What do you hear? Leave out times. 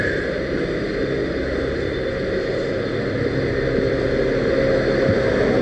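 Steady rumbling noise of a small vehicle rolling along a sidewalk.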